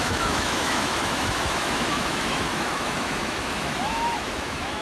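Ocean surf breaking and washing up a sandy beach: a steady rush of waves, with faint distant voices of people in the water.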